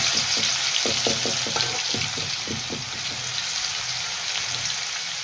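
Garlic-ginger paste sizzling in hot oil in a wok, stirred with a metal slotted spoon. Small crackles run through the first few seconds over a steady hiss.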